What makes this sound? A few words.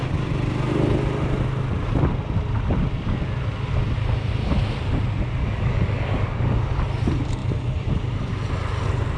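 motorcycle engine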